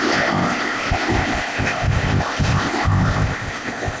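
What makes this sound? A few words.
water waves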